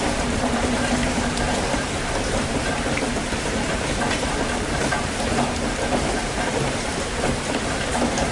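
Rainstorm: steady rain falling, with scattered sharp drop ticks among the even patter.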